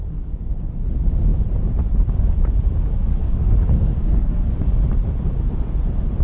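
Wind buffeting the microphone: a steady low rumble that gets louder about half a second in.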